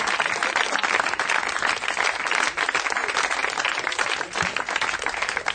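Audience applauding: dense clapping that thins and dies away near the end.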